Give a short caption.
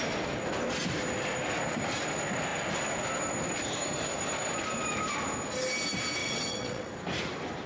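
Loaded oil tank wagons rolling slowly past, their steel wheels squealing in several high steady tones that fade in and out, over a rumble with occasional knocks from the wheels on the track.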